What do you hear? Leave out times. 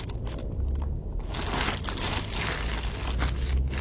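Plastic courier mailer bag crinkling and rustling faintly in the hands as it is turned over and squeezed, in irregular bursts with short pauses.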